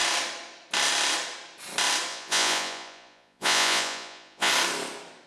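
Pneumatic air chisel hammering rivet heads off a steel cab-mount bracket on a truck frame, in six short bursts about a second apart, each dying away quickly.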